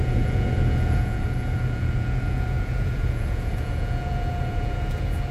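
Jet airliner engine and airflow noise heard inside the passenger cabin during the climb after takeoff: a loud, steady low roar with a thin steady whine over it, easing slightly after about a second and a half.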